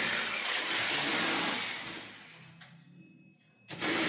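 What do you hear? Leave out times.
Handheld electric rotary hammer with a chisel bit hammering cement plaster off a concrete wall. It runs in long bursts with four brief stops.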